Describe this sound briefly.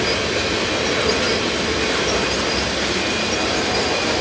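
Tank cars of a freight train rolling past: a steady rumble of steel wheels on rail, with a thin high wheel squeal and an occasional click.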